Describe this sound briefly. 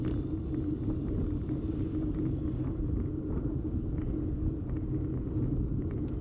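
Steady wind rumble and tyre-on-tarmac road noise from a camera mounted on a moving road bicycle, with motor traffic passing on the road alongside.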